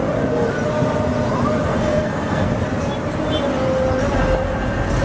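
Diesel dump truck engines running as the trucks move slowly, a low rumble with a steady, slightly wavering whine above it.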